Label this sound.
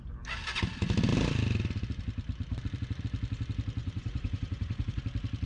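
motorcycle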